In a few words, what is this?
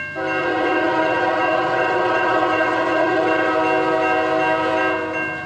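train horn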